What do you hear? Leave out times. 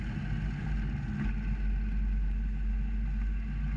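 Onboard sound of a 750 Motor Club Sports Special racing car's engine, heard from the open cockpit with a steady rush of wind and road noise.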